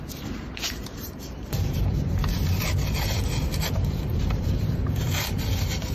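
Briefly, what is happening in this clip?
Paper being torn and peeled off a hardened candle-wax cup by hand.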